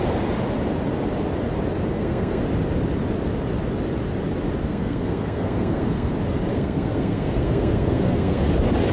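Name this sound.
rushing noise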